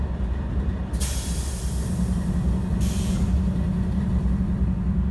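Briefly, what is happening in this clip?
Diesel freight locomotive running with a low rumble.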